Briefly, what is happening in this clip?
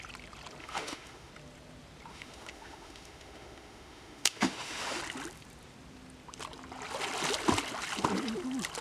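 Water splashing as a conical bamboo fish trap is pushed down and worked in shallow muddy water by someone wading.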